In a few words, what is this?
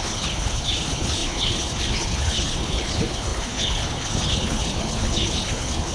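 birds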